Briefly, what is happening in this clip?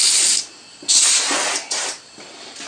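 Airbrush spraying paint: a loud, high air hiss that swells and eases.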